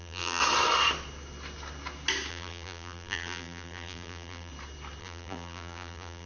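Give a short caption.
Eating ramyun noodles with chopsticks.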